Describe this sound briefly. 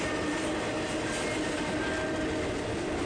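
Intermodal freight train cars, double-stack container and well cars, rolling steadily through a grade crossing at a constant level.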